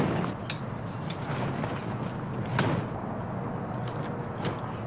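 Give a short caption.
Coleman Swagger instant-up tent being pitched.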